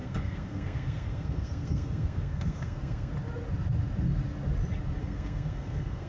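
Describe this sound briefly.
Amtrak California Zephyr passenger car running along the rails, heard from inside the car: a steady low rumble with a few brief knocks scattered through it.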